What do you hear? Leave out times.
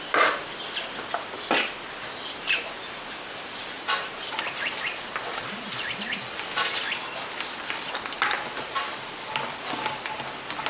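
Painting materials being handled: scattered light taps and knocks, and a hand rubbing across a round wooden panel.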